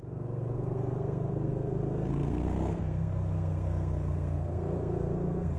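Yamaha Bolt's air-cooled V-twin running at idle, blipped once about two and a half seconds in, the pitch rising and falling back.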